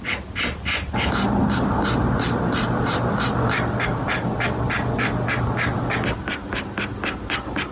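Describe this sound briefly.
Soft pastel rubbed across textured paper.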